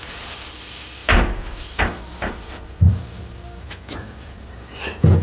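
A few separate knocks and clunks of household things being handled and set down on a kitchen countertop while it is wiped, the loudest near the end.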